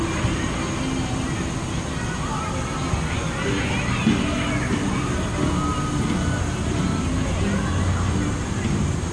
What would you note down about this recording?
Folk jam competes with sounds from soccer practice and traffic as heard from park bench.